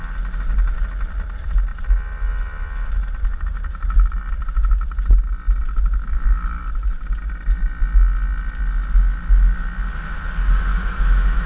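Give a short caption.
Dirt bike engine running hard, its pitch rising and falling repeatedly as the rider accelerates and shifts, with heavy wind buffeting on the helmet-mounted microphone.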